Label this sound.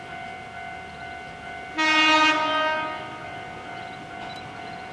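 diesel railcar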